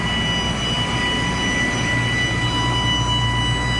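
Loud, steady whistling from an M1078 LMTV's air system as the central tire inflation system fills the tires, one held high tone with overtones, over the truck's running diesel engine. The whistling comes from air forced through the small orifice of the original air safety valve, which slows tire filling.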